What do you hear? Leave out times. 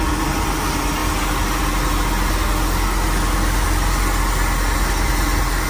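A Jaguar XK8's V8 engine idling steadily.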